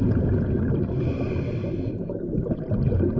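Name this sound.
scuba breathing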